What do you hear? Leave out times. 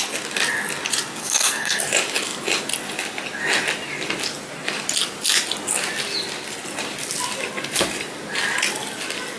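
Close-up eating sounds of fried hilsa fish and rice eaten by hand: irregular crunches, mouth clicks and smacks while chewing.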